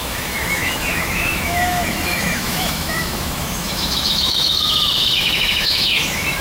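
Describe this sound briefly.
A songbird singing outdoors.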